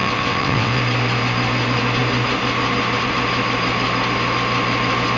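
Metal lathe running with its chuck spinning a short piece of round bar stock: a steady mechanical hum that holds an even level, while the work is lined up for center drilling.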